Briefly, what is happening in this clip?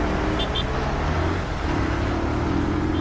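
Motorcycle engine accelerating.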